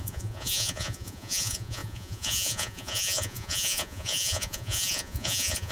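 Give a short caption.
Socket ratchet clicking in short, irregular runs as bolts are screwed into the jacking holes of a seized, corroded rear brake rotor to press it off the hub.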